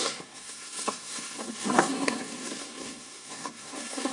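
Plastic bags of frozen raw meat rustling and crinkling as they are handled, with small knocks between them.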